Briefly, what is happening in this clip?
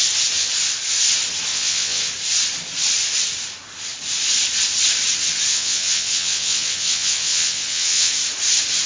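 Hand-sanding a puttied gypsum-board ceiling with sandpaper: a fast, steady back-and-forth scratching that stops briefly a few times.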